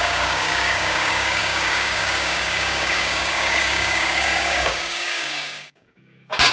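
Electric palm sander running steadily on wood, then winding down and stopping about four and a half to five and a half seconds in.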